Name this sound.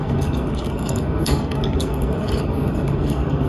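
chopsticks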